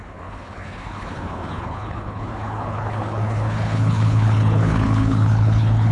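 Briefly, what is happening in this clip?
A motor vehicle driving past.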